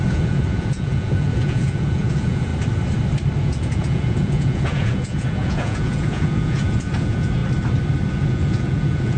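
Steady low hum of a parked Boeing 737-800's cabin ventilation, with a thin steady whine and scattered light clicks and knocks.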